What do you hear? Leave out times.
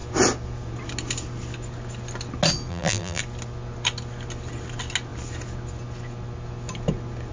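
Metal carburetor parts clinking and knocking on a workbench as a Rochester 4GC's throttle body is set onto the float bowl. The clicks are scattered.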